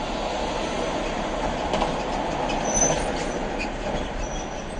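Steady road and tyre noise inside a moving car's cabin on a highway, with a large box truck running close alongside in the next lane. A few light clicks and a brief rise in loudness come near the middle.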